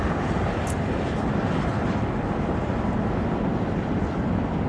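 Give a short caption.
Steady, even rush of jet engine noise from an Airbus A380 taxiing slowly at low power.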